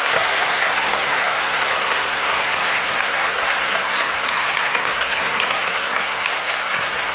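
Steady applause, many hands clapping, tapering off near the end.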